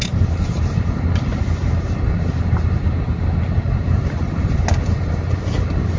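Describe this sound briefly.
Steady low rumble of a car, heard inside the cabin, with a few small clicks and rustles of handling.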